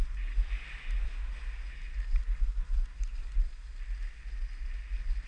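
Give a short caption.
Wind buffeting a GoPro's microphone at skiing speed, a steady low rumble.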